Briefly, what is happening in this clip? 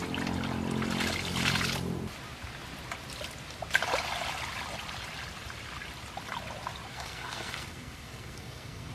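Water poured from a round pot splashing into a shallow pool of water, in two pours.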